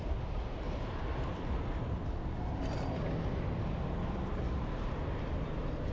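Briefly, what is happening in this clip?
Wind on the microphone of a bicycle riding through city traffic.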